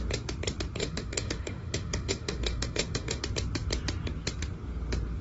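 Rapid, faint clicking from an Omega Genève automatic's crown and quick-set date mechanism as the date is advanced, about six clicks a second, stopping shortly before the end.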